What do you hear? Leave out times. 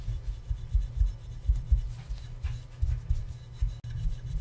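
A cloth towel rubbing silver polish around the inside of an F.B. Rogers silver-plated creamer, in quick, uneven scrubbing strokes heard as a run of soft, dull bumps.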